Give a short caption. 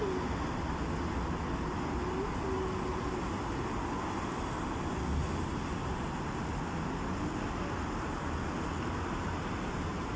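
Steady road traffic noise of vehicles passing.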